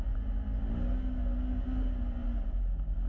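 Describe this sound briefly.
Polaris RZR side-by-side's engine running under throttle over a steady low rumble, its pitch rising and falling several times as the throttle is worked.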